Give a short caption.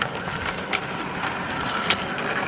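Model train of coaches rolling past on the layout track: a faint, steady rolling noise with scattered light clicks.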